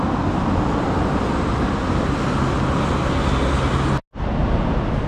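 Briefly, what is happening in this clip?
Steady city street noise, mostly road traffic.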